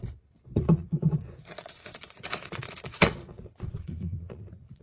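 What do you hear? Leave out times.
A small watermelon torn open by hand.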